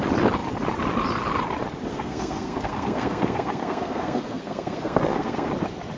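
Wind buffeting the microphone, a gusting rush that swells and falls.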